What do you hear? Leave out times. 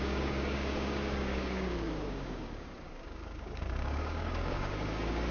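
Cat 420F backhoe loader's four-cylinder diesel engine running steadily under load while it pushes snow with a front pusher blade.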